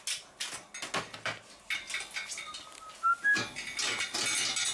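Metal chains and the steel grate of a swing grill clinking and rattling as the grate is swung over the fire. A short rising whistle sounds about three seconds in.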